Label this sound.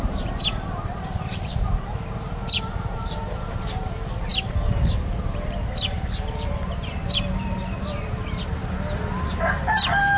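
rooster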